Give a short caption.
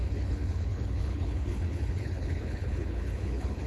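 Freight cars of a Union Pacific manifest train rolling past: a steady, loud rumble of steel wheels on the rails with no breaks.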